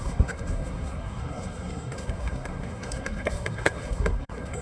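Outdoor background noise: a low, uneven wind rumble on a phone microphone, with scattered faint clicks.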